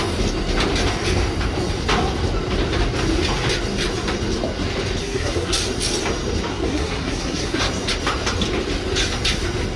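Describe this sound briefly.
Container wagons of a freight train rolling past close by.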